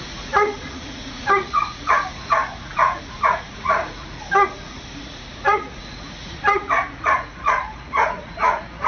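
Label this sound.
dog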